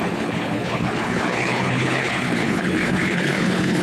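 Road traffic: engines of motorcycles and other motor vehicles running and passing on a busy street, a steady engine drone with shifting pitch.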